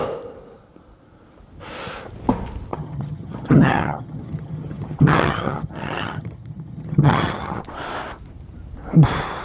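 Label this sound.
breathing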